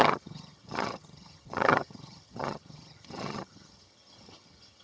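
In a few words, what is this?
cat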